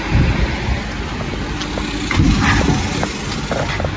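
Rustling and handling noise of someone moving around a car's seats with a phone camera, with small clicks and one dull thump a little past halfway.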